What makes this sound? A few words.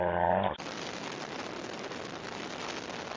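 dog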